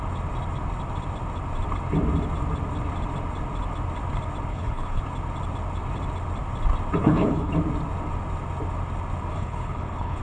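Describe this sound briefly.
Steady hiss and hum of a trail camera's microphone with a faint steady whine, broken by a few faint short sounds.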